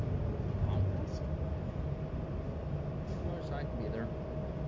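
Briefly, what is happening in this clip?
Cabin sound of a New Flyer XD60 diesel articulated bus under way: a low engine rumble.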